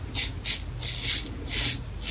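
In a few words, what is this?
safety razor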